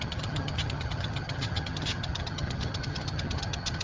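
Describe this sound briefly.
Diesel-electric freight locomotive engines running steadily with a strong low drone and a fast, even ticking over it.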